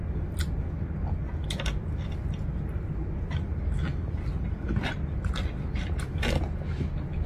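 A person biting into and chewing a mouthful of a soft, saucy homemade burger, with scattered short wet mouth clicks.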